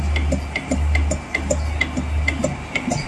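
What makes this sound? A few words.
soldering machine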